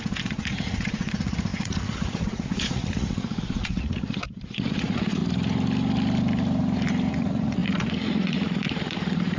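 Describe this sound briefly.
Small boat engine running steadily as the boat moves along.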